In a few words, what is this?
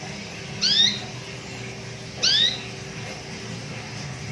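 canary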